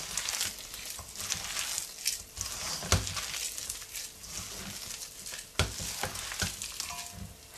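Hands squeezing and mixing wet onion bhaji batter of sliced onion and gram flour in a stainless steel bowl, an uneven sticky rustling with a few sharper knocks, the loudest about three seconds in and another near six seconds.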